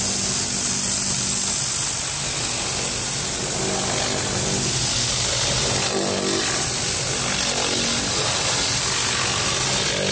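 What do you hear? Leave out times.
Tornador Classic air-powered cleaning gun blasting compressed air mixed with all-purpose cleaner onto a dirty engine bay: a loud, steady hiss with an uneven flutter running through it. The air jet is laying the cleaner down and agitating the grime at the same time.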